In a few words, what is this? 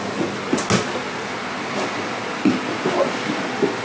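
footsteps on stairs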